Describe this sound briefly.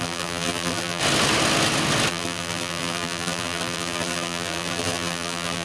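A steady machine hum under a constant even hiss, unchanging throughout.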